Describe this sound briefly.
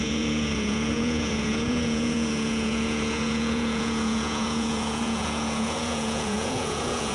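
Pro Stock pulling tractor's turbocharged diesel engine at full throttle, hooked to the sled.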